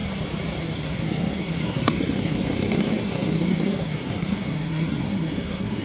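Steady low mechanical hum of a running motor, with faint short high chirps about every second and a half and one sharp click about two seconds in.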